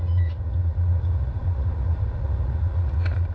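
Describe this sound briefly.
Porsche 997 heard from inside the cabin while driving at a steady pace: a constant low rumble of its flat-six engine and tyres on asphalt, with a few light ticks.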